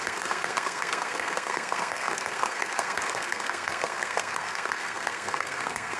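Audience applauding: many people clapping steadily, with a few loud close claps standing out.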